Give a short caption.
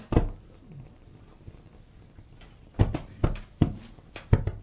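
Irregular sharp thumps and pops, more than a dozen, come one or two at a time. They are from acetylene gas bubbling out of calcium carbide in a bowl of water and igniting in flaring bursts above the surface.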